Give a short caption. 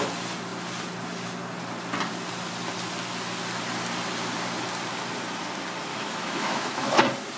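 Food sizzling in a frying pan while a wooden spatula stirs it, with repeated scrapes and knocks against the pan.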